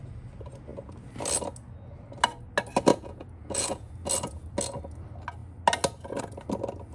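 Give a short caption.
Socket ratchet clicking as the 13 mm wheel nuts are run down onto a Segway X2 wheel hub.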